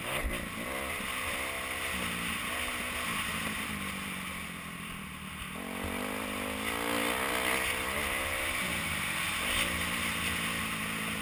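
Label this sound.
motorcycle engine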